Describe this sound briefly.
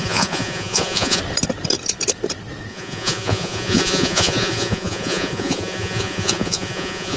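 Small steel parts of a miniature steam locomotive's smokebox door being handled and fitted by hand on a workbench: irregular light clicks, knocks and scrapes, many of them, with no steady rhythm.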